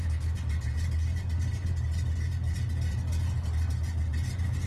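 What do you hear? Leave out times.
A car engine idling steadily: a deep, even rumble that does not rise or fall.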